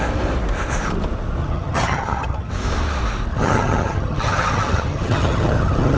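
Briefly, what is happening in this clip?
Triumph Tiger 1200 adventure motorcycle's three-cylinder engine running as the bike rides over loose gravel, with rushing wind-and-tyre noise on the helmet microphone.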